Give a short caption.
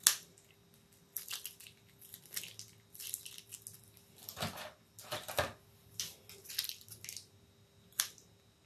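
Plastic piping bags crinkling and squelching as thick coloured liquid is squeezed out of them into a glass dish, in short irregular bursts.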